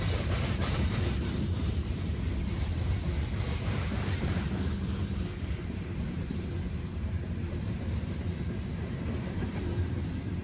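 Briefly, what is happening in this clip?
Hopper cars of a CSX coal train rolling steadily past: a continuous low rumble of steel wheels on rail, with clicking and clatter over the rail joints.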